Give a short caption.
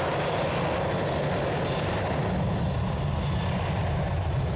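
Southwest Airlines Boeing 737's jet engines spooling up to takeoff thrust.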